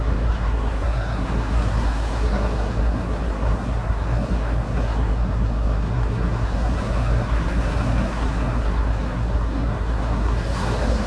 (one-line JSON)
{"title": "from/behind window, Novigrad, Croatia - winter morning", "date": "2012-12-28 10:07:00", "description": "winter sound scape, waves, seagulls, fishing boats, masts", "latitude": "45.32", "longitude": "13.56", "timezone": "Europe/Zagreb"}